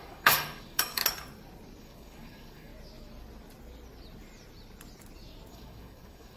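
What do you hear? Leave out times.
Scattered clinks and knocks of a spoon and glass tumblers against a glass-topped dining table.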